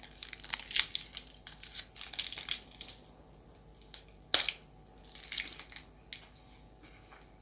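Foil-and-paper chocolate wrapper crinkling as it is peeled back, then a single sharp snap a little after four seconds in as a dark chocolate wafer bar is bitten, followed by a few soft crunches.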